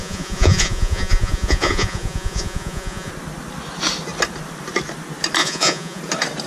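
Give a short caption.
Camping kitchen gear being handled and packed: scattered small clicks and knocks as items go into a mesh bag and a nylon dry bag.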